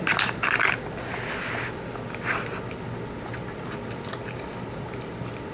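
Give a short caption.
A dog working a plastic treat puzzle with its nose: scattered clicks and clacks of the sliding covers and bone-shaped plugs, with biting and chewing of treats.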